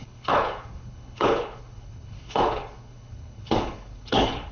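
Five sharp knocks on the aluminium Rotax 951 crankcase, each with a short ring, as the bottom case half is struck to seat it onto the top half.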